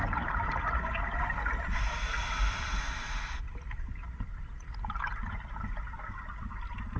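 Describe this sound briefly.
Scuba regulator breathing underwater.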